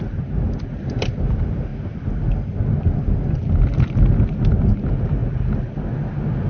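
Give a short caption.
Low engine and tyre rumble inside the cabin of a moving car.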